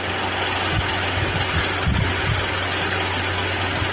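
Steady low hum under faint background noise, with a few soft low knocks.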